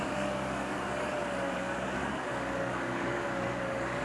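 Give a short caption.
Aircraft cargo loader's engine running steadily as it drives, with a whine that wavers in pitch.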